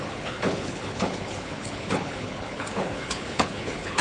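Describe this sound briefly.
Irregular sharp knocks and clatter from a fishmonger working with a cleaver, a large fish and steel trays on a wooden chopping block, over a steady background din.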